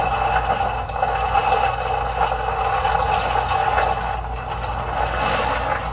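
Thin stream of concentrated sulfuric acid poured from a plastic jug into a glass beaker of liquid, making a steady trickle that trails off near the end as the pour stops.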